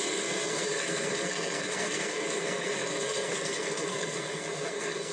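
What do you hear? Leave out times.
Model rotary snowplow and its pushing locomotives running through snow, a steady small-motor whir over an even hiss.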